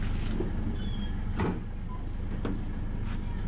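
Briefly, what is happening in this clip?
Toyota Hilux pickup's engine idling steadily.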